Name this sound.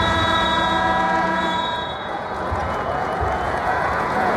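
buzzer horn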